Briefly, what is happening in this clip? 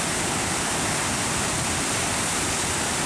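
Flooded river pouring over a waterfall and rushing down its gorge, its muddy water in spate.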